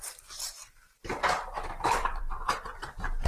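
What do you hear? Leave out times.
Foil trading-card packs crinkling and cardboard card boxes rustling and tearing as they are handled. The sound comes in irregular bursts with short pauses between them.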